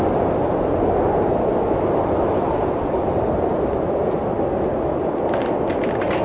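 Steady outdoor night ambience: a low, even rumbling hiss with a thin, high-pitched trill running through it, like night insects. A few soft footsteps come near the end.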